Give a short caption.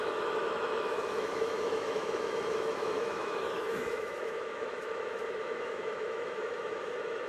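Bluetti AC200MAX's external grid charger running while charging the power station, a steady hum that is incredibly loud.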